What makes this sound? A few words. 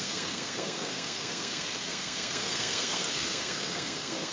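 animal call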